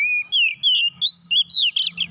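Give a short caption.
Oriental magpie-robin (kacer) singing.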